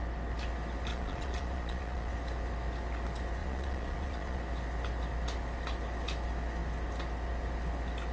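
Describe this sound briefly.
Steady low background hum with faint, irregular small clicks and crunches of someone eating fried chicken, picking it apart with chopsticks.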